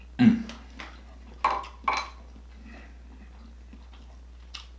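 Crab shells and dishes knocked against a plate as they are handled: five short knocks and clatters, the loudest about half a second in, three more over the next two seconds and a last one near the end.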